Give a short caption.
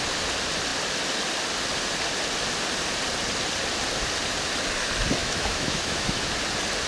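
River water rushing steadily, a full, even flow.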